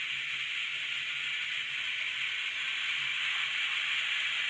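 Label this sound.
model helicopter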